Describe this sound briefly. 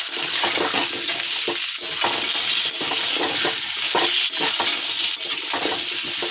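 Cubed taro, potatoes and onions frying in mustard oil in a kadai, sizzling steadily. A metal spatula stirs them, scraping the pan and clinking against it many times.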